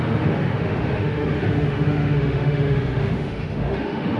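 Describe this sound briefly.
Truck engine running steadily under load on a steep uphill climb, heard from inside the cab with road and wind noise.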